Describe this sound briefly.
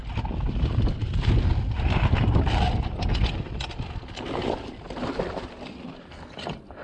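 Downhill mountain bike descending a rocky dirt trail: wind rumbling on the helmet-camera microphone, tyres crunching over loose stones and the bike rattling over rocks.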